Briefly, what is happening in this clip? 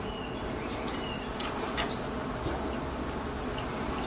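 Bees buzzing steadily around wisteria blossoms.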